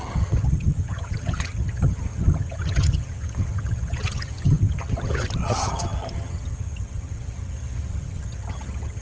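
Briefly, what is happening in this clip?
Kayak being paddled: irregular paddle strokes splashing in the water, with scattered knocks and low rumbling surges.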